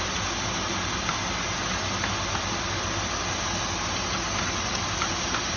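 Chopped garlic frying gently in oil in a nonstick pan, a steady sizzling hiss over a steady low hum. A few light ticks come from the spatula stirring it.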